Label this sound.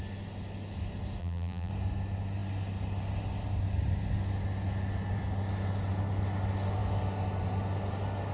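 diesel engine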